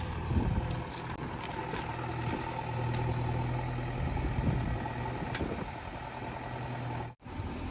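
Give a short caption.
JCB 3DX backhoe loader's diesel engine running steadily.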